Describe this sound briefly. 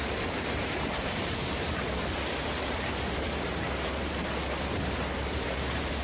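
Whitewater rapids rushing steadily, with a constant low rumble underneath and a few faint knocks.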